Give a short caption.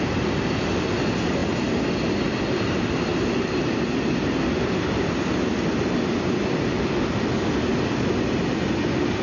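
Freight train of hopper wagons rolling past through a covered station, a steady loud rumble with wheel clatter.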